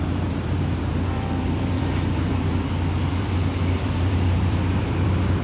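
Steady low outdoor background rumble with a faint hiss, unchanging and without distinct events.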